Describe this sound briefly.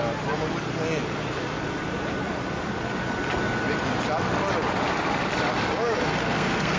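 Several people talking and chattering over one another, with a steady low engine hum underneath.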